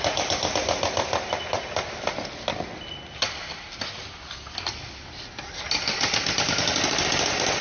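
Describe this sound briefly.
Makita HM004G cordless demolition hammer running in bursts of rapid percussive blows.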